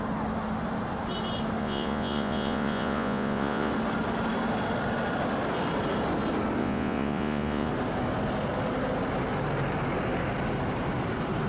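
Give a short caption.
A convoy of farm tractors driving past, their diesel engines running steadily over tyre noise on the road.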